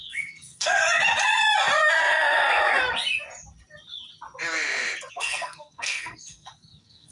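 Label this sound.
rooster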